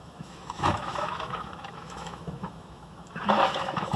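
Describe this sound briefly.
A person eating in a vehicle cab.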